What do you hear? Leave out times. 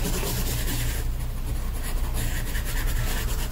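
Colored pencil scratching lightly on paper in quick repeated strokes, colouring with light pressure, over a low steady hum.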